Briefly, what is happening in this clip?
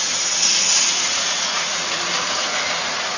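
Electric model train running smoothly along the layout's track with a steady hum from its motor and wheels.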